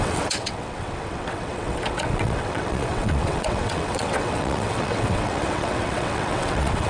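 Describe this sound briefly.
A 5/16-inch nut driver working the throttle-cable clamp screw on a Briggs & Stratton lawnmower engine: a few scattered light metal clicks and taps.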